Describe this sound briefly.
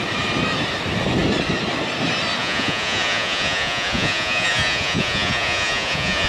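A cliff seabird colony: many high-pitched calls overlapping without a break. Under it, wind rumbles on the microphone in gusts.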